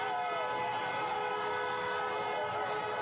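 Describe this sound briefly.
Several vehicle horns held in long, steady, continuous honks over crowd voices.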